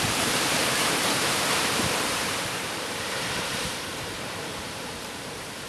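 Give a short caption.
Ocean surf crashing and rushing against a lava-rock shoreline where lava is entering the sea, in waves that swell and ease.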